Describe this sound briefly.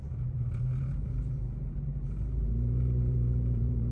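Steady low rumble of a vehicle's engine and tyres on a snow-covered road, heard from inside the cabin while driving slowly.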